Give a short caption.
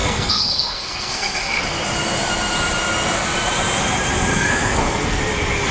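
Electric rental go-kart driven at speed, its motor whine gliding up and down as it accelerates and slows through the corners, over steady rushing noise.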